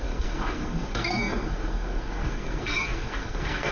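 Metal spoon clinking against a large stainless-steel pot three times, each clink ringing briefly, over rice boiling in water.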